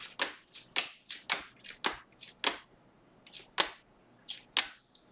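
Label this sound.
trading cards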